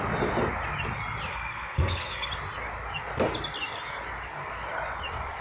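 Steady outdoor background hiss with a few faint, high bird chirps. Two sharp clicks stand out, one a little over one and a half seconds in and one just under three and a half seconds in.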